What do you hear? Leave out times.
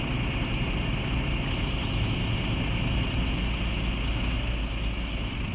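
Heavy trucks' diesel engines running steadily with a steady high whine over them.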